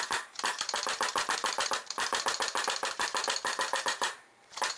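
2002 WGP Autococker paintball marker dry-fired in rapid succession, its low-pressure regulator turned down: a fast, even string of sharp pneumatic shots at about eight a second. The string breaks off about four seconds in, and a second burst starts near the end.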